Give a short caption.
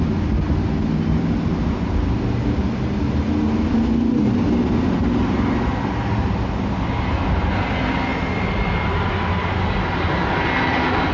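An Airbus A319-114 airliner on final approach flies low overhead on its CFM56 turbofan engines.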